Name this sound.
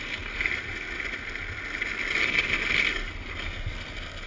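wind noise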